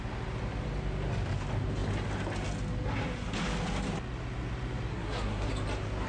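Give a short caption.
Liebherr 924 material handler's diesel engine running steadily as it works its grapple.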